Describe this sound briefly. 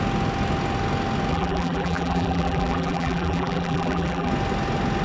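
Steady, unchanging machinery drone with one constant high whine running through it, the ground noise around a parked Boeing 767.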